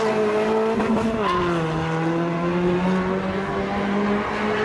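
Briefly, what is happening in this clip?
Rally car engines revving hard.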